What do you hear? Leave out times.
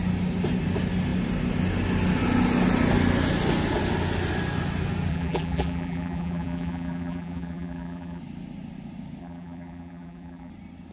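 CrossCountry Voyager diesel multiple unit running past, its underfloor diesel engines giving a steady low drone under a thin high whine that rises in pitch.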